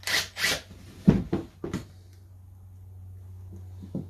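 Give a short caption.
Wooden stretcher-frame pieces and a cordless impact driver being handled on a work surface.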